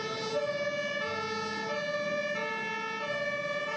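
Two-tone emergency siren alternating between a low and a high pitch, each held for about two-thirds of a second, with other siren tones layered over it.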